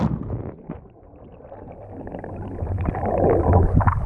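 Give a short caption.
Pool water splashing and sloshing against a waterproof action camera, with wind on the microphone.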